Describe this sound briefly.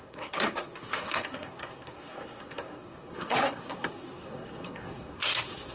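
Handling clatter of a plastic rotary-tool accessory case and its bits: five or six separate sharp clacks and knocks as a bit is picked out and the case is closed and moved off the bench.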